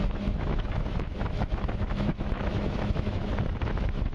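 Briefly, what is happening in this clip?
Twin outboard motors running at cruising speed, with water rushing along the hull and heavy wind buffeting the microphone.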